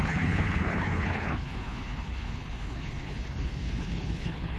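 Road traffic: a steady low engine hum under a rushing noise that falls away about one and a half seconds in.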